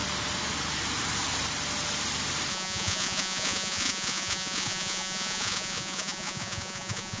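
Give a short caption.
Steady running noise of a parallel twin-screw granulation extrusion line and its plant machinery: a dense hiss with a faint steady hum tone.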